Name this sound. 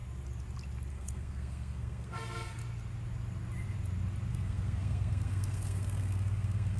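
engine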